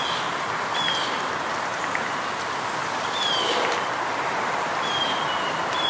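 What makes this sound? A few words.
bird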